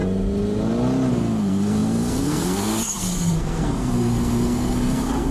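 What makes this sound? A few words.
car engine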